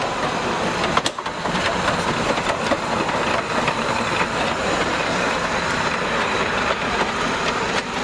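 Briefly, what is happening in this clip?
Metre-gauge steam tank locomotive No. 403 passing close by on the next track, a steady run of engine and wheel-on-rail noise with a few clicks.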